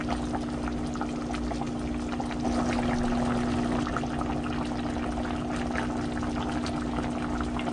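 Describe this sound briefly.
A pot of chicken stew simmering on the stove, with faint fizzing and bubbling over a steady low hum.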